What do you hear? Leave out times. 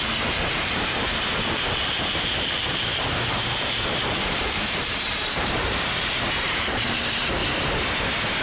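Harsh noise wall: a loud, unchanging wall of dense static hiss, with faint short tones flickering in and out beneath it.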